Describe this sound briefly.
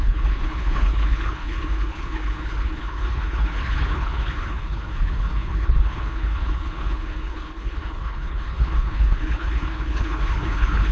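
Wind buffeting the microphone of a boom-mounted action camera on a windsurfer sailing at speed, with water rushing and hissing off the board.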